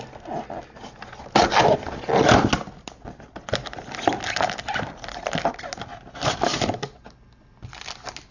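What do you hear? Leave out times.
Cardboard trading-card box being torn open and the foil wrapper of a card pack crinkled and ripped, in irregular bursts of tearing and rustling.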